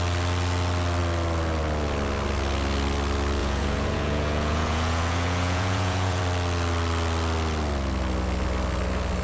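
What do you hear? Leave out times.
Paramotor engine and propeller running in flight, its pitch sagging and rising again several times as the throttle is eased back and opened up.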